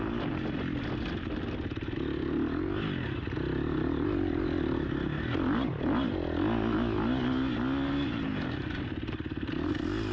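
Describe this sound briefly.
GasGas EX 250F single-cylinder four-stroke dirt bike engine under hard riding, its pitch rising and falling again and again as the throttle opens and closes.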